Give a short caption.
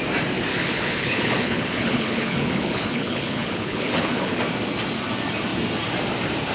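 Steady din of woodworking factory machinery and conveyors running.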